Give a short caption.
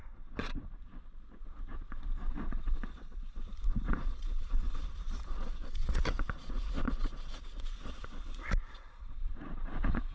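Leaves and brush rustling, broken by irregular sharp snaps and clicks as saplings and branches are cut with hand loppers and pushed aside.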